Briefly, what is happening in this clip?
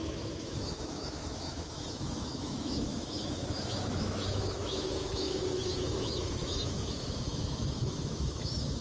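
Wind buffeting the microphone in a steady low rumble.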